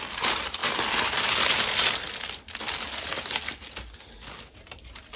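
Parcel packaging crinkling and rustling as a delivered order is unwrapped by hand. The rustle is loudest for the first couple of seconds, then goes on more softly.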